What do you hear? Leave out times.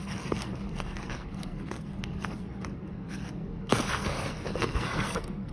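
Plastic packaging crinkling and tearing as a bubble mailer is opened and fidget toys in clear plastic bags are handled.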